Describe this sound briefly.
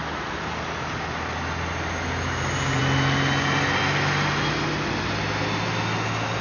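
Road traffic.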